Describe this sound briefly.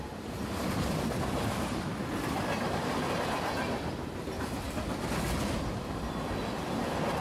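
CN diesel-hauled freight train passing at close range.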